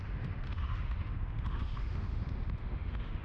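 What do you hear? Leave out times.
Wind buffeting the microphone of a handlebar-mounted camera on an electric scooter riding fast in the rain, a heavy rumble under a swelling and fading hiss of wet tyres and rain, with many sharp little ticks throughout.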